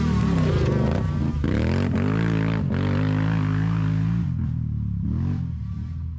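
ATV engine revving hard under acceleration, its pitch climbing several times through the gears, then easing off about four seconds in.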